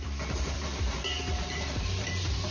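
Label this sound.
frying onion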